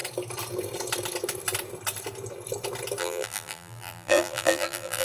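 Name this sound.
water pouring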